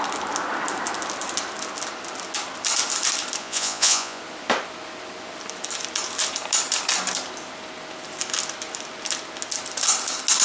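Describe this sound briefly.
Amazon parrot working a hanging metal chain with its beak.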